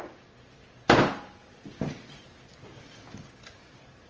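A few knocks and thumps as plastic soap-batter buckets are handled and set down on a stainless steel worktable, the loudest about a second in.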